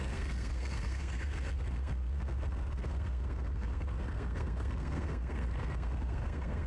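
Freight train's hopper cars rolling past close by: a loud, steady rumble of steel wheels on the rails with a constant deep low drone.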